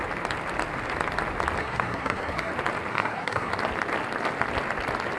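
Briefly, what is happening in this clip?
Theatre audience applauding steadily, a dense wash of many hands clapping.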